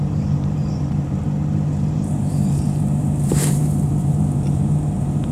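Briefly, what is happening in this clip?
Cat purring steadily and low while kittens nurse.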